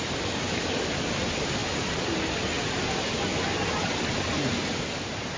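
Small waterfall pouring and splashing right at the microphone, a loud steady rush of falling water.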